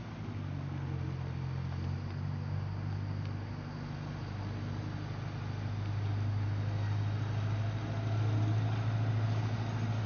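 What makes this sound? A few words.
miniature train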